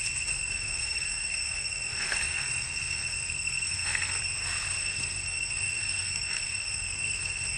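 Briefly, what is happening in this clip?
Steady high-pitched insect drone in forest, one unbroken whine, with a low rumble underneath.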